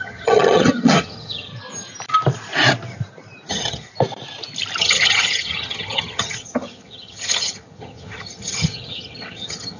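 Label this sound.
cooking utensils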